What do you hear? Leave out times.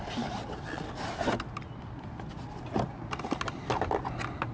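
A small cardboard gauge box being opened by hand: its flaps are bent back and the cardboard scrapes and clicks as a gauge is lifted out of the packaging, with short bursts of rustling.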